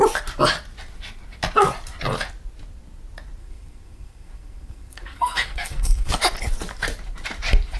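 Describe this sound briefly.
A puppy panting.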